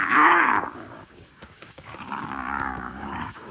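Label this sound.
wild animal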